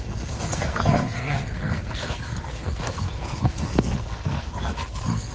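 Dogs making short, irregular vocal sounds while they play-chase each other, over a steady low rumble.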